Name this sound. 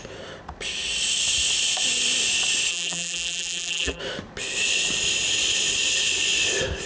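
human voice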